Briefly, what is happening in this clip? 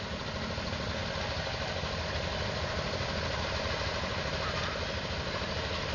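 Steady low engine rumble of a diesel train approaching the crossing unseen.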